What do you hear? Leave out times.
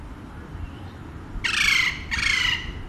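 Alexandrine parakeet squawking.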